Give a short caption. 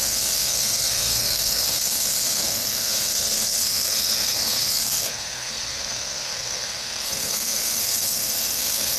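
Belt grinder running with a steady high whine, its abrasive belt hissing loudly each time the G10 knife scales are pressed against the contact wheel: four long grinding passes, with the bare belt running more quietly between them.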